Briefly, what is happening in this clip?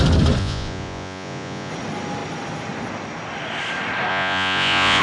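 Jet aircraft noise.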